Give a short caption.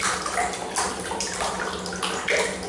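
Water splashing and churning in a plastic tub, stirred by a coil-driven neodymium-magnet piston engine, in irregular splashes. A steady low hum runs underneath.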